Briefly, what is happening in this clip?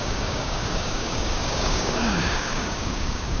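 Loud, steady rush of waves breaking and washing up the beach, mixed with an uneven low rumble of wind on the microphone.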